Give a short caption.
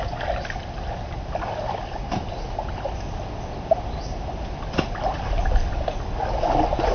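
Muddy pond water sloshing and splashing as several people wade through it and dig mud by hand, with a few sharper splashes.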